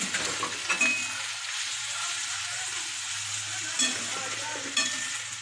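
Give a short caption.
Strips of carrot and green beans sizzling in hot oil in a steel kadai as they are stirred with a spatula, which clinks against the pan a few times.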